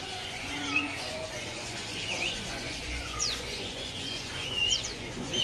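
Several caged songbirds chirping and whistling at once: short, sharply falling whistles and dipping notes overlapping one another.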